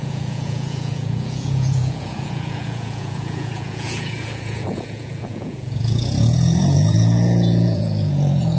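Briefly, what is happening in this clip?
Road traffic at a busy intersection: cars, motorcycles and jeepneys passing close by. A nearby engine's drone grows loud and shifts in pitch.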